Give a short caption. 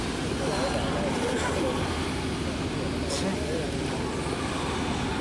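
A group of people doing a breathing drill together, drawing air in through the nose and blowing it out through the mouth: a soft, steady hiss of breath over outdoor background noise.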